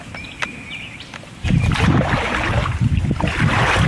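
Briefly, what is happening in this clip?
Kayak gliding on a river with small paddle splashes and drips.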